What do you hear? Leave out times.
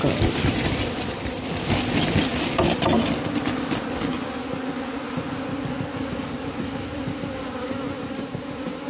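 Swarm of honey bees buzzing steadily as they are shaken out of a cloth bag into a wooden hive box.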